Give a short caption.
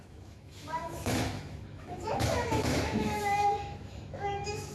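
Young children's voices chattering and calling out, with a few sharp thumps in between.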